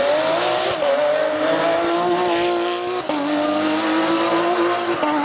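A Porsche 911 GT3 rally car's engine is pulled hard at high revs as the car drives through a bend and past. Its pitch steps down about three times.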